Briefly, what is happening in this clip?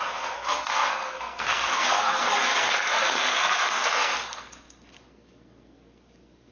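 Empty aluminium drink cans clattering, rattling and rolling on a hard floor as a golden retriever knocks them about with its nose and mouth.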